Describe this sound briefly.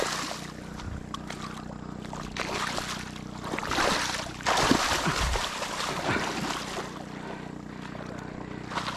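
A hooked doncella catfish thrashing in shallow water, splashing in irregular bursts, with a steady low hum underneath.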